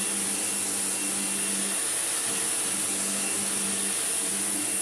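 Sebo Automatic X7 upright vacuum cleaner running on a rug, a steady high motor whine over a rushing hiss, with a low hum that comes and goes as the head is pushed back and forth.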